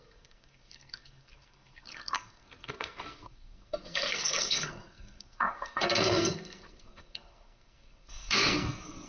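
Water poured from a plastic bottle into a ceramic bowl, trickling quietly, then poured from the bowl into a stainless steel pot, splashing in louder bursts in the second half.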